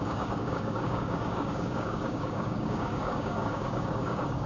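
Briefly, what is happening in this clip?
Passenger train coach running at speed, heard from the rear of the train: a steady wheel-on-rail rumble with clickety-clack.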